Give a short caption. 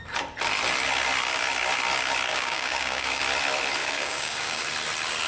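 Cordless electric ratchet with a 10 mm socket backing out a bolt. A few light clicks come first.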